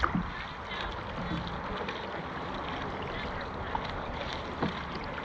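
Dragon boat under paddle: steady rush and splash of water, with wind buffeting the microphone and a couple of sharp knocks.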